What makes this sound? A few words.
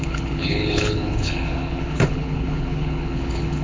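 plastic packaging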